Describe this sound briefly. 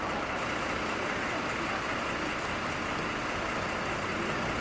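City bus traffic heard from the open top deck of a bus: a steady mix of engine and road noise.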